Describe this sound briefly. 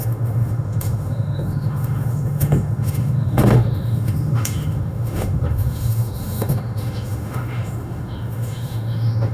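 Galah cockatoo moving about on cardboard and tearing at it with its beak: irregular sharp taps, scrapes and rustles, a handful of them louder, over a steady low hum.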